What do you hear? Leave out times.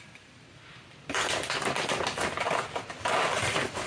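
Plastic bag of BTMS 25 pellets crinkling and rustling as a plastic measuring spoon scoops pellets out of it, in two stretches.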